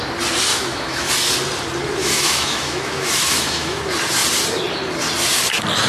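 A dove cooing in a run of low, rounded notes, over a hiss that swells and fades about once a second. A sharp click about five and a half seconds in.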